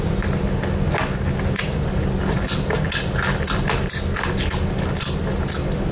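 Close-miked chewing of sticky sesame-glazed pork: a string of irregular sharp clicks and crackles from the mouth, mostly from about a second in, over a steady low hum.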